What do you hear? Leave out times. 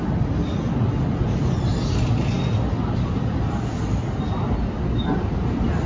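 NJ Transit MultiLevel double-deck passenger coaches rolling past close by.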